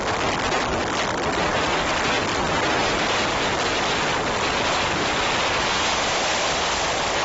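Loud, steady wind noise on the microphone of a wing-mounted action camera on a radio-controlled plane in flight, mixed with the drone of the plane's battery-powered electric motor and propeller.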